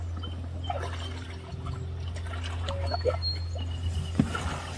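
Pond water dripping and sloshing as a moose feeds with its muzzle in the water, with scattered small clicks.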